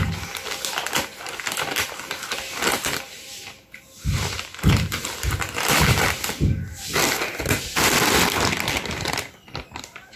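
Plastic courier mailer bag crinkling and rustling as it is cut open with small scissors and handled, in irregular bursts, loudest about seven and a half seconds in.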